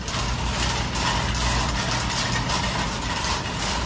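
Steady low hum under an even background hiss: the ambience of a big-box store.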